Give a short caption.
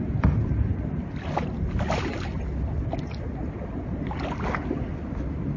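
A boat's motor running low and steady, with a few sharp splashes and knocks as a hooked striped bass is brought alongside the boat and grabbed.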